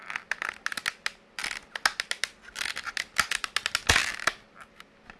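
Clear plastic clamshell packaging of an NVMe SSD being flexed and pried open by hand: an irregular run of sharp crackles and clicks, with the loudest crunch about four seconds in.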